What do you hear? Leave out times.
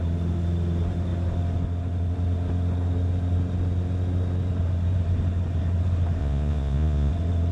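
Honda CBR650R's inline-four engine running, its note stepping up and down with the throttle over a steady low hum.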